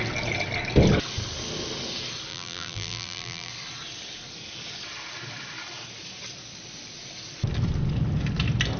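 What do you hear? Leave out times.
Grooming-tub shower sprayer running over a cat's wet, soapy fur.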